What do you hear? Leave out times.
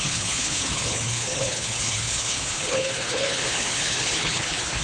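Steady hissing rush of water running under pressure through the plumbing.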